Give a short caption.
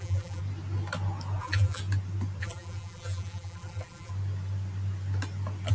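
Scattered clicks of a computer mouse, a few at a time, while a dropdown is worked, over a faint steady low hum.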